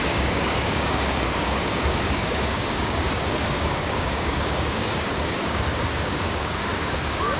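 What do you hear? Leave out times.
A fast-flowing stream rushing over small cascades: a loud, steady rush of water.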